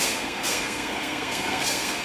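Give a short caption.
Cafeteria room noise.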